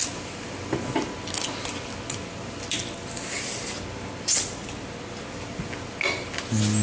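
Someone eating crispy fried chicken wings: scattered small crunches and mouth clicks, a few seconds apart. There is a short low voice sound near the end.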